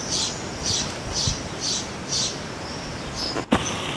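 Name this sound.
bird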